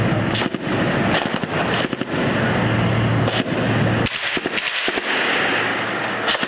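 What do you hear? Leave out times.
Irregular gunfire, about a dozen sharp shots at uneven intervals, over the steady low rumble of tanks moving.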